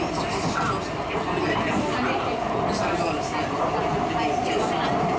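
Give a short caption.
Inside a C151B metro train running on elevated track: steady rumble of wheels on rail with a steady whine underneath.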